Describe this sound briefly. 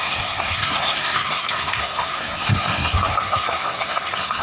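A pair of bullocks pulling a plough through a flooded, muddy field: hooves and plough splash and slosh in the shallow water, with a few dull thuds of hooves in the mud.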